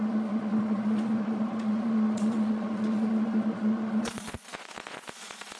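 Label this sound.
welder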